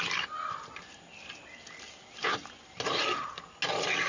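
Wooden spoon stirring raw chicken pieces and spices in a clay pot, scraping against the pot in a few separate strokes, the longest and loudest near the end.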